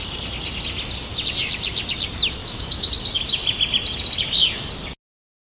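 Small songbirds singing outdoors: rapid high trills and chirps with a couple of quick downward whistles, over a steady background hiss, cut off abruptly near the end.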